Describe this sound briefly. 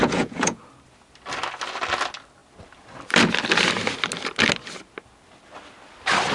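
Wooden knocks, clatters and scrapes of boards being handled and fitted into a wooden shelf unit, in short bursts with pauses between them.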